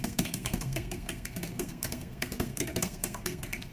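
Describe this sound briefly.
Fast, continuous touch-typing on a Xiaomi Mi Pad 5 keyboard cover: a dense run of soft key clicks.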